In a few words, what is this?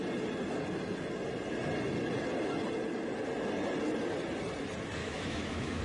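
train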